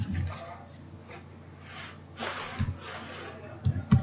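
Mostly quiet, with a few faint puffs of noise and two computer keyboard keystrokes near the end.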